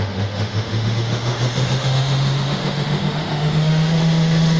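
Turbocharged diesel engine of a John Deere Pro Farm pulling tractor revving up at the start line, its note climbing slowly and getting louder, with a high whine rising alongside.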